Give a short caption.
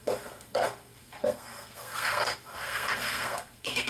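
Hands tapping and pressing transfer tape down onto a chalkboard, a few sharp taps.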